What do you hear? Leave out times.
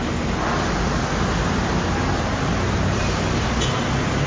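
Steady engine and road noise of a moving bus, with surrounding traffic.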